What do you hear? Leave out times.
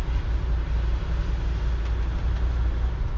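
Steady low rumble of a motorhome's engine and road noise, heard inside the cab while driving.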